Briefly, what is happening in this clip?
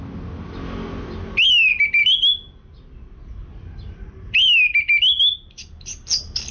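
Orange-headed thrush singing loudly.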